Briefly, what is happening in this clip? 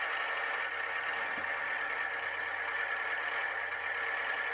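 Radio-controlled scale model machine running: a steady electric motor and gear whine, with a thin high whine that cuts in and out several times.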